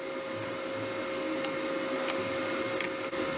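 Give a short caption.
The Leica HistoCore Pearl tissue processor's motor running: a steady whir with a clear constant whine, getting slightly louder. A few faint ticks come through it.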